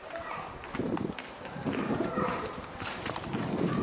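Indistinct voices talking, with a few sharp clicks about three seconds in.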